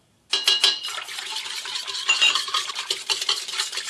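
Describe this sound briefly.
Hand whisk stirring yeast into warm milk in a stainless steel bowl, its wires scraping and clinking against the metal.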